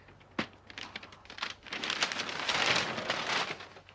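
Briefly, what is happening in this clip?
Brown wrapping paper being torn open and crumpled by hand as a parcel is unwrapped, in irregular rustling bursts.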